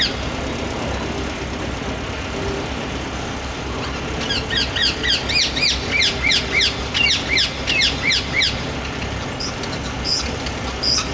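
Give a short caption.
Ring-necked parakeet calling.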